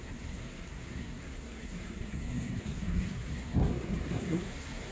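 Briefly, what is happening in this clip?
Thunderstorm: heavy rain falling steadily.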